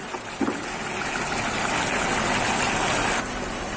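Steady hiss of a tomato-based chicken stew simmering in a pot on a gas stove. The hiss cuts off suddenly about three and a half seconds in.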